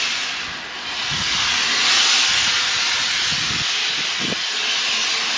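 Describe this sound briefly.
Flying Scotsman, an LNER A3 three-cylinder steam locomotive, letting off steam.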